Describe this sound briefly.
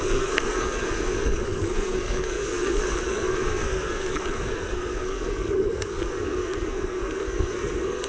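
Steady rushing of whitewater rapids around a kayak running down a high-water creek, with the odd splash.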